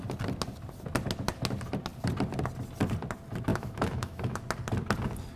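Chalk writing on a blackboard: a quick, irregular run of taps and short scratches as a heading is written out stroke by stroke.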